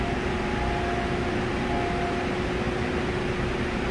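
Steady hum and hiss from an old Seoul Subway Line 5 electric train standing at the platform behind closed screen doors, with a steady faint tone in it.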